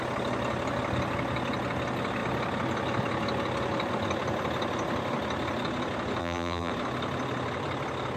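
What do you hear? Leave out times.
Caterpillar C-12 six-cylinder turbo diesel of an Oshkosh MK23 MTVR 7-ton truck idling steadily.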